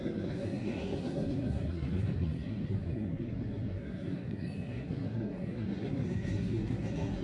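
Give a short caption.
Double-stack container train's well cars rolling past at close range.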